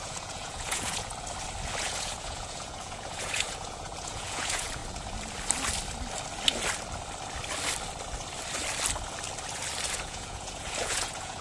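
Water and mud sloshing and splashing as a pair of oxen and a farmer wade through a flooded paddy field, dragging a wooden leveller. Irregular splashes come about once a second over a steady wash of water noise.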